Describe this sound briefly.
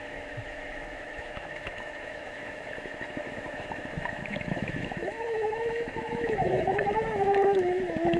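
Pool water heard from below the surface: churning and gurgling of a child swimming, over a steady high hum.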